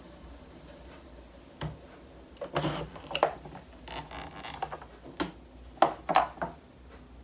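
A few sharp plastic clicks and knocks from a Philips Senseo Latte Duo pod coffee machine as its lid is unlatched and lifted and its pod holder is pulled out. There is a cluster of clicks in the middle and a couple more near the end.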